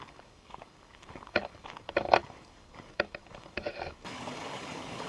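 Footsteps crunching on a dirt trail, a few of them louder than the rest. About four seconds in, the sound switches suddenly to the steady rush of a mountain creek.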